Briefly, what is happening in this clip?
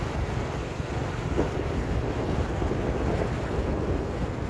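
Steady wind buffeting the microphone of a camera moving along a road, a continuous rumbling rush heaviest in the low end.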